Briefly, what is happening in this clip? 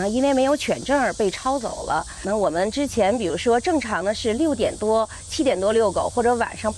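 A woman speaking Chinese in an interview, with a steady hiss underneath.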